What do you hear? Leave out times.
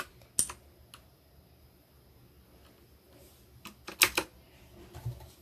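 Keys of a computer keyboard pressed a few at a time: sharp clicks in short clusters of two or three.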